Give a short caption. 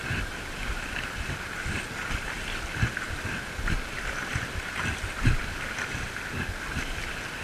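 Stand-up paddleboarding on the sea: water sloshing and splashing around the board and paddle, with irregular low thuds and wind buffeting a chest-mounted GoPro's microphone.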